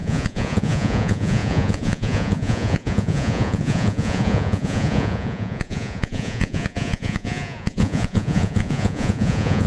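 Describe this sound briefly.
Rooster Rules 66-shot consumer fireworks cake firing in quick succession: a dense stream of launch thumps and aerial bursts.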